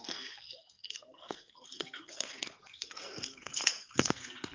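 River water sloshing and dripping as a large bamboo-framed fishing net is swept through it by wading men, with irregular small splashes and a few sharper, louder splashes about four seconds in.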